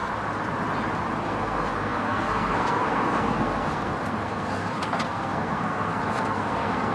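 Steady outdoor background noise with a low hum, broken by a few faint ticks.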